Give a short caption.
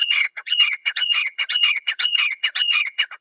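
Grey francolin calling.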